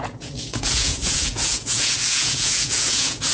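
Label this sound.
brush scrubbing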